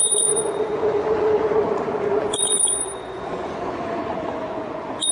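Handlebar bicycle bell rung three times, about three seconds apart, each a quick ring-ring of several rapid strikes that rings on briefly. Underneath, the Radmini e-bike's steady motor hum and tyre and wind noise on the path.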